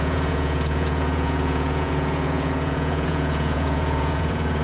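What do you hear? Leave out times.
Kioti DK40se tractor's diesel engine running steadily while the tractor pulls a landscape rake.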